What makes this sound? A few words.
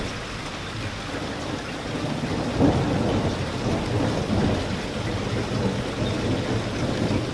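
rainstorm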